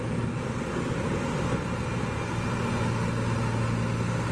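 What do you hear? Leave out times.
Steady road traffic noise from a busy highway.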